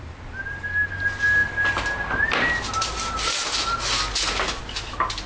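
Two long whistled notes, each held at a steady pitch. The first steps up at its end and the second is lower. Short knocks and rustles of handling are heard around them.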